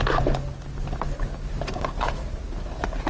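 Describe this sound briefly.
Handling and opening a cardboard box: scattered knocks, taps and scraping of cardboard.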